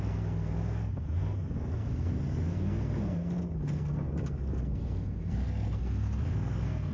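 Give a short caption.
V8 engine of a 4x4 autocross truck heard from inside the cab, revving up and falling back over and over as it is driven hard around a dirt track, with many short knocks and rattles.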